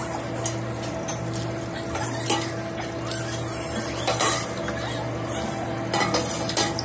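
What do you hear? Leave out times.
A ladle clinks and knocks against the pot and the bowl while broth is ladled into a bowl of noodles.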